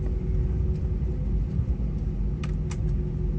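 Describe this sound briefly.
Cabin noise inside an Airbus A320 during landing.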